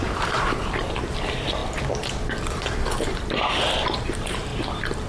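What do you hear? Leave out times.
Two people chewing and biting salty french fries, with faint crunches and small mouth clicks scattered throughout.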